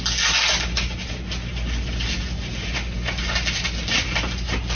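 Rustling and handling noise of items being packed into a duffle bag, with a louder rustle about half a second in, then quieter scattered rustles and light taps.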